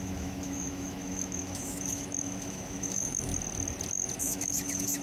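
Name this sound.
hummingbird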